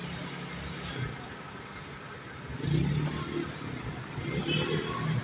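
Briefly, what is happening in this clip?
Motor vehicle engines running close by, from idling garbage trucks and scooters moving among them.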